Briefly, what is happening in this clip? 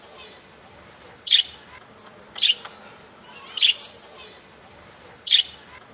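A bird chirping.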